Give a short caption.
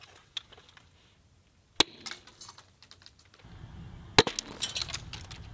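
Clicks, knocks and rattles of an airsoft rifle and gear being handled.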